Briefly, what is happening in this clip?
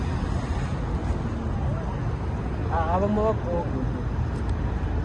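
Steady low outdoor rumble of road traffic.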